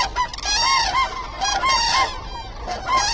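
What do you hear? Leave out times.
A large flock of common cranes calling, many trumpeting calls overlapping without pause.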